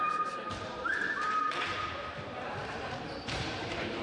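Someone whistles twice, two short falling two-note calls about a second apart, in a large echoing sports hall. A few thuds land on the hall floor, the loudest near the end.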